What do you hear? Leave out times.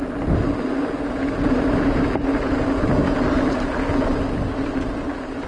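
Mountain bike coasting fast down a dirt fire road: a steady buzzing hum from the rolling bike, with wind rush and a few thumps and rattles over bumps.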